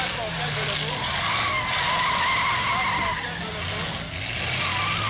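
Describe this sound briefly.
Demolition derby cars' engines revving hard as they ram and shove one another.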